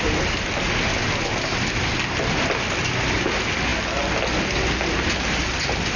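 Hailstones mixed with rain pattering steadily and densely on the street, pavement and car roofs.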